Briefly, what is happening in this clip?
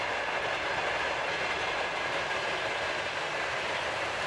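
Wagons of a long mixed freight train (open wagons, tank cars, hoppers) rolling steadily past, with the continuous clatter of steel wheels on the rails.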